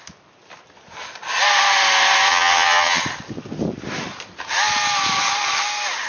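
Battery-powered chainsaw cutting brush, its electric motor whining up to speed on each trigger pull and winding down on release. Two runs of about a second and a half each, then a short blip near the end.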